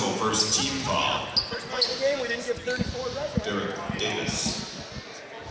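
Basketball gymnasium ambience during a stoppage: distant players' and spectators' voices echo in the hall, with a few scattered thuds of a basketball and footsteps on the hardwood court, and a couple of short sneaker squeaks.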